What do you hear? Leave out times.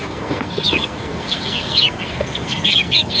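Several five-week-old bantam Wyandotte chicks peeping continuously: a steady stream of short, high cheeps, with a few lower calls now and then.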